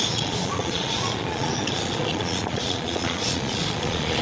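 Fingers rubbing oil around the inside of a steel cake tin, with a few light ticks against the metal, over a steady background hiss.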